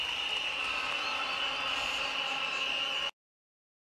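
Stadium crowd noise: a large crowd cheering, with a steady shrill drone above it, which cuts off suddenly about three-quarters of the way through.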